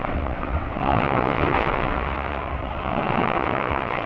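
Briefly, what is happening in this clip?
Small sea waves breaking and washing over the shallows.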